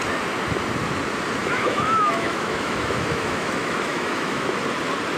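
Steady wash of surf on a beach, with a brief faint tone about one and a half seconds in.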